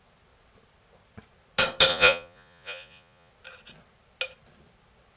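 A metal spoon knocking against a slow cooker's stoneware crock while scraping out soap. There are three quick, loud clacks about two seconds in, then a few lighter clinks.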